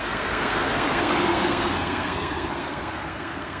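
A car passing by on the road: tyre and engine noise swelling to a peak about one and a half seconds in, then fading away.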